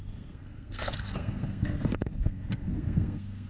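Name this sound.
fish splash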